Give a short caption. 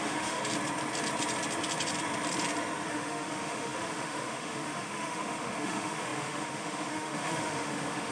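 An engine idling steadily, a constant drone with a low hum.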